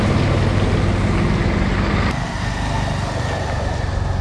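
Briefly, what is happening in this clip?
Motor vehicle engines running in street traffic.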